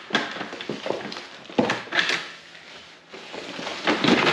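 Cardboard box rustling and scraping while packed workbench parts are pulled out and shifted inside it, with a sharp knock a little under two seconds in.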